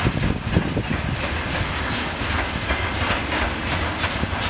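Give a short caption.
Covered grain hopper wagons of a freight train rolling past, their wheels clattering steadily over the rail joints in a dense run of clicks.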